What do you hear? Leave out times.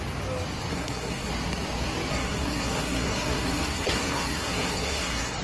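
Cabin ambience of a parked Boeing 737-700 airliner: a steady low hum with a few sharp knocks.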